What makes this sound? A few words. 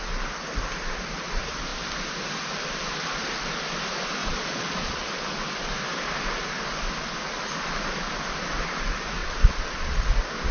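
outdoor ambience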